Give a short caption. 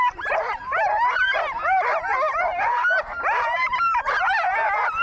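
A chorus of many sled dogs yelping, barking and howling at once, their high calls overlapping continuously.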